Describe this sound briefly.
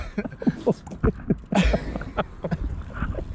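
A man laughing, with short broken bits of voice and a couple of breathy bursts.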